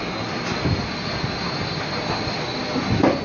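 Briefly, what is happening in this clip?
CNC roll forming machine running: a steady metallic working noise with a high steady whine, and a few sharp knocks.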